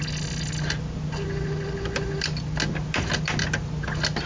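Clicks of the plastic front-panel buttons on a JVC PC-X560 boombox being pressed, a few sharp clicks in the second half, over a low steady hum. The unit's CD player is failing to read the disc.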